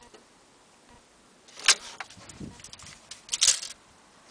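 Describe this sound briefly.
Handling noise from a steel tape measure being laid against a wooden clock case: scattered clicks and light metallic rattles.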